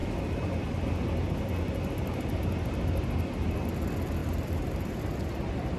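Steady low rumble of city background noise, the hum of distant traffic, with no single event standing out.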